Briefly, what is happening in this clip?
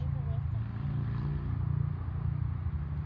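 A low engine rumble from a passing motor vehicle.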